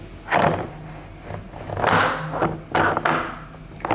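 Hungry Hungry Hippos plastic hippo being worked by its lever: a series of sharp plastic clacks as the neck shoots out and snaps back, the loudest about half a second and two seconds in.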